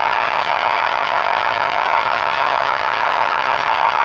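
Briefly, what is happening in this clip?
HO scale model of a Union Pacific 4-8-4 steam locomotive running toward the listener.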